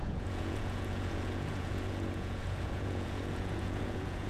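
Sailboat's inboard engine running steadily with a low, even hum as the boat motors out on calm water.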